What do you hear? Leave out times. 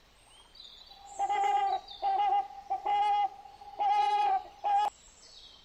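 Birds chirping throughout.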